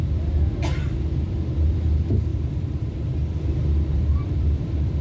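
Steady low rumble of trains heard inside a passenger coach while another train runs past on the next track, with a sharp click about half a second in.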